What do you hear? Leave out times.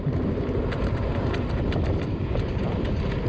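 Motor scooter riding slowly over a rough, cracked road: a dense, steady low rumble of engine and riding noise, with scattered sharp clicks and rattles.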